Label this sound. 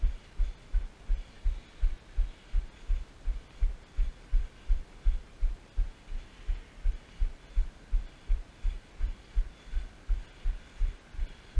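footsteps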